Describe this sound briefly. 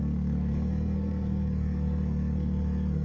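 Rally side-by-side (UTV) engine idling steadily.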